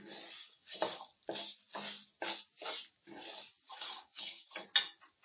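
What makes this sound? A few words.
spoon in pan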